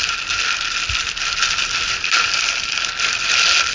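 Plastic postal mailer bag crinkling and tearing as it is pulled open by hand. There is a sharp louder rustle a little over two seconds in and a longer one near the end.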